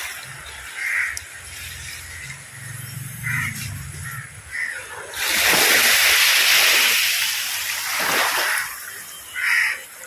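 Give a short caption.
Crows cawing now and then in short single calls.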